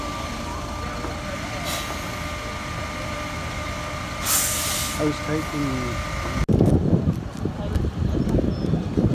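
Steady engine idling, with a short, sharp hiss of air about four and a half seconds in and a fainter one earlier, typical of a bus's air brakes releasing. After a cut near the end, people talk over the vehicle noise.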